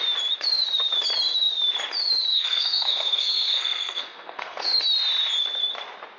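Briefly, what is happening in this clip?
Consumer fireworks.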